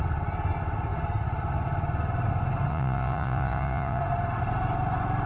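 Vehicle engine running steadily with road noise while on the move, a constant low rumble with no horn sounding.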